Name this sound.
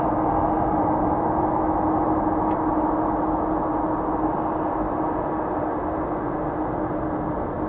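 jet engine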